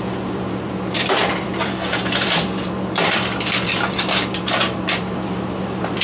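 Potato halves and aluminium foil handled in a roasting pan: a scatter of light knocks, taps and crinkles, over a steady low hum.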